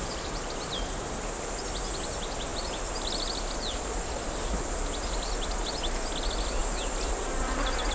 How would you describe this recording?
Arribas de Sao Joao, rio Douro. Mapa Sonoro do rio Douro. Cliffs in the Douro. Douro River Sound Map